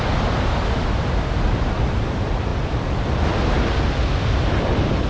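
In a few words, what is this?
ocean waves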